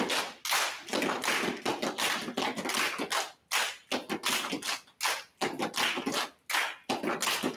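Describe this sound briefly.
A step team stepping.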